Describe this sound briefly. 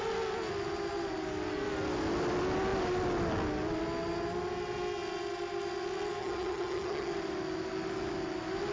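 Racing quadcopter's motors and propellers whining loudly, heard from the quad's onboard camera.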